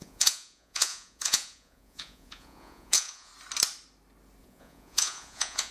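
Sharp metallic clicks and snaps from M1 Garand rifle parts being fitted and worked by hand, about ten at irregular intervals, some close together in pairs.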